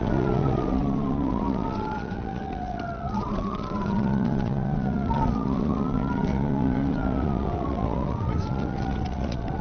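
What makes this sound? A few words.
police siren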